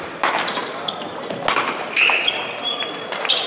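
Badminton rally: rackets striking the shuttlecock in sharp, echoing hits about a second or more apart, with short high squeaks in between.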